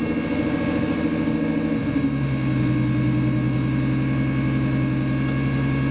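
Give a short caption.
Nissan RB25DET turbocharged inline-six running just after a start.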